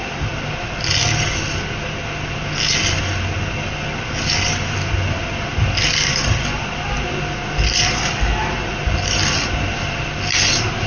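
Knife blade drawn through thin-rolled wheat parotta dough and scraping the stone countertop beneath, once for each slit cut. The short scrapes come about every second and a half, seven in all.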